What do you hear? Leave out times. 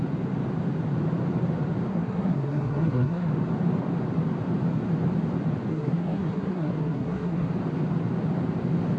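Cabin noise of a Skoda Octavia Scout's 2.0 TDI diesel car at about 200–220 km/h: a steady mix of engine, tyre and wind noise.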